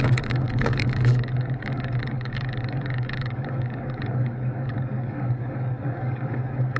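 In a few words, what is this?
vehicle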